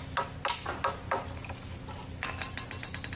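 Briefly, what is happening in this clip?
Hammer striking a chisel against a concrete curb edge, chipping it down.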